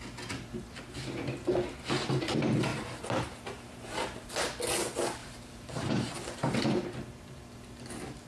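Cardboard being cut out and handled: irregular scraping and rustling with scattered knocks and one sharp click a little over three seconds in.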